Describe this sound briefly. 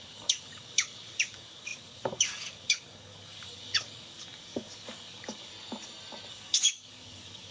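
Water splashing and dripping in a tub of soapy water as a baby monkey is washed by hand.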